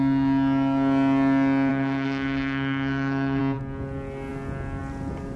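Cruise ship MS Island Princess's whistle sounding one long, deep blast as a fog signal. It stops about three seconds in and leaves a faint, fading echo.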